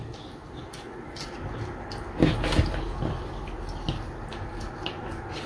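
Cardboard jigsaw puzzle pieces being pulled apart and handled on a table: faint scattered clicks and rustles, with a louder clatter about two and a half seconds in.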